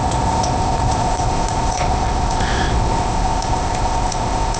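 A dozen or so light, irregular clicks of a stylus tapping onto a pen tablet while handwriting, over a steady faint two-tone electrical hum.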